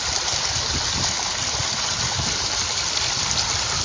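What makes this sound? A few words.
stream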